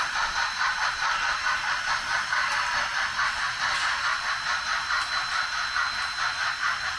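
HOn3 narrow-gauge model train rolling along the track, its wheels and cars giving a steady light rattle and clatter with a pulse of a few clicks a second, as it climbs the grade.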